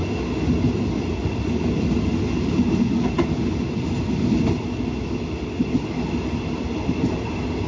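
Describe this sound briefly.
Passenger train running along the line, heard from on board: a steady rumble of wheels on the rails with some clickety-clack.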